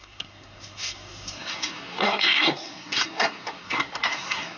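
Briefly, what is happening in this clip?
Power tools working a spalted silver birch log.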